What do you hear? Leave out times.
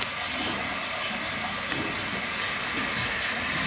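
Steady hissing background noise with a low, uneven rumble underneath.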